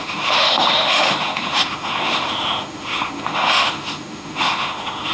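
Pokémon trading cards being leafed through by hand, a faint rustling with light clicks as the cards slide and tap against each other.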